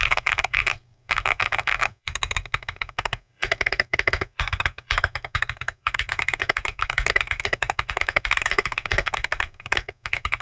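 Typing on the Akko YU01, a 68-key mechanical keyboard with a resin case and transparent PC plastic keycaps: quick runs of key clacks broken by brief pauses.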